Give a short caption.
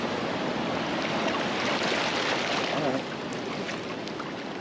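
Shallow sea water washing over a flat rock shelf at the shoreline.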